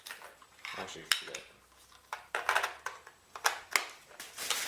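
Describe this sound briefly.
Plastic packaging and bubble wrap crinkling and rustling as small items are handled and pulled from a cardboard box, with scattered light clicks and knocks.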